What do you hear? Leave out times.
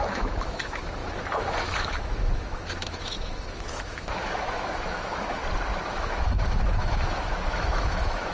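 Shallow creek water sloshing and running among rocks.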